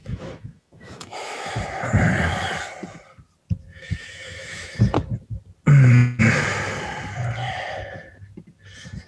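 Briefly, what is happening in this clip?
A person's breathy sighs and exhalations.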